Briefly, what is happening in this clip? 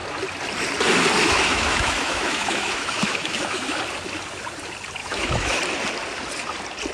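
Wind buffeting the microphone in uneven low gusts over a steady wash of trickling shallow water.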